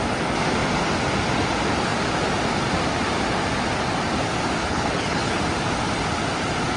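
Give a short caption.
Steady roar of ocean surf on a beach: an even wash of noise with no single wave crash standing out.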